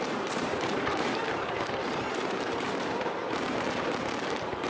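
Fireworks display: a dense barrage of many bursts overlapping in quick succession, a continuous rapid crackling and popping.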